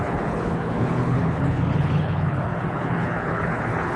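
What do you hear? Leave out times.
Road traffic: cars driving across the railroad crossing, with a steady engine hum and tyre noise.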